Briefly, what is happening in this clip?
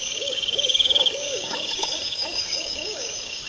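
Night insects chirping.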